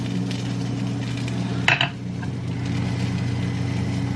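Steady low electrical hum in a kitchen, with one sharp click about two seconds in.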